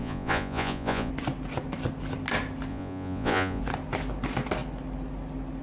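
A tarot deck being shuffled by hand: a run of soft, irregular card slaps and flicks, with a few louder snaps around the middle.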